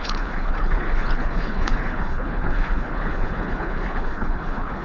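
Strong wind blowing, a steady loud rush with a deep rumble underneath.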